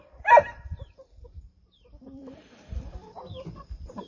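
Hens clucking: one short loud cluck about half a second in, then soft, scattered clucks.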